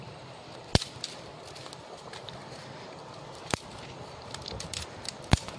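Dry twigs snapping sharply three times, about two seconds apart, over faint crackling from a small stick fire.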